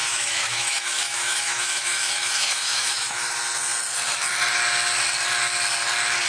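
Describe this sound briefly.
Philips OneBlade electric trimmer-shaver running with a steady buzz as its oscillating blade cuts lathered stubble on the chin and jaw.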